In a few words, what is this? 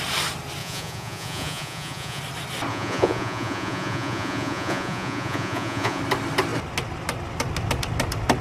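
hammer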